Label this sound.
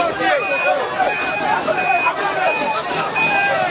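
reversing alarm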